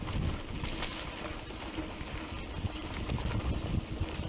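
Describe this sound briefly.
Wind buffeting an action camera's microphone on a mountain bike in motion, mixed with the rumble and scattered clicks of the tyres and bike on a dry dirt trail.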